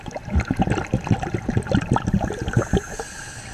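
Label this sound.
scuba bubbles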